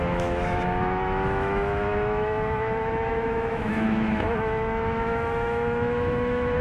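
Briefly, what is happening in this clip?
Kawasaki Ninja ZX-10R inline-four with an SC-Project CRT exhaust pulling hard under acceleration, its pitch climbing steadily.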